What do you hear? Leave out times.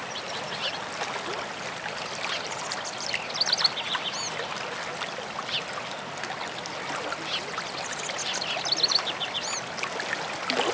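Steady rush of a stream spilling over rock, with birds singing short high trills and chirps several times.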